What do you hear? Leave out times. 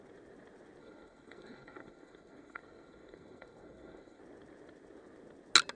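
Mountain bike rolling fast over a sandy dirt trail: a steady rush of tyre and trail noise.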